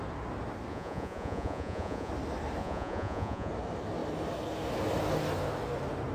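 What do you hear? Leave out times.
Road traffic noise from a heavy vehicle.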